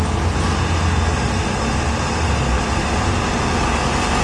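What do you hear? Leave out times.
Mitsubishi Fuso truck's diesel engine running as the truck creeps slowly forward.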